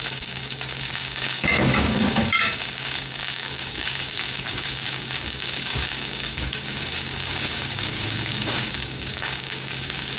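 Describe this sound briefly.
Whole alewives frying in a cast-iron skillet.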